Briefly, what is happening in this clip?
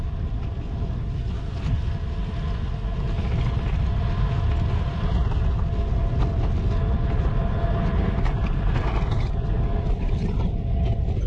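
Wind rushing over the microphone of a moving bicycle, mixed with road noise.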